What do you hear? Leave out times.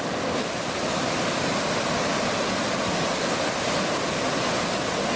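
Fast river water rushing over a standing wave and churning into whitewater, a loud, steady rush that does not change.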